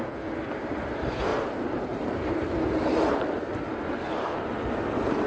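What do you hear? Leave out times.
Wind rushing over the microphone of a moving motorcycle, with the engine and road noise running steadily underneath.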